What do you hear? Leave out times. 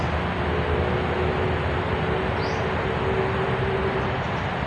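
Forest ambience.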